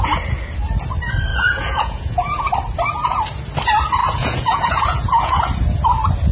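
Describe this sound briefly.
Farmyard poultry, turkeys among them, calling with many short clucks one after another over a steady low rumble.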